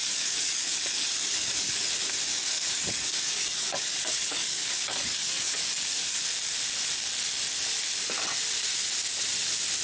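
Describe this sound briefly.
Beef and vegetables sizzling steadily in a hot pan as they are stir-fried.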